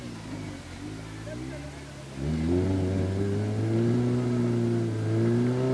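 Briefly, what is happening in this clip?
Off-road 4x4 engine revving.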